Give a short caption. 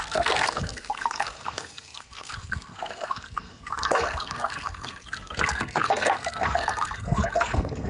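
Canoe paddle strokes.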